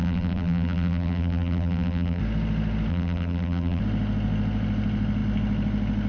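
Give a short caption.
2013 Kubota L45 backhoe loader's four-cylinder diesel engine running steadily.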